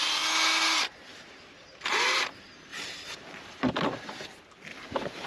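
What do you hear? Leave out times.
Cordless drill boring into a steel hull plate, its motor whine rising slightly.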